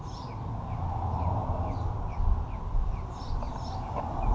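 Motor oil pouring in a steady stream from a plastic jug into the engine's oil filler neck. A bird chirps repeatedly in the background, with short falling chirps a few times a second.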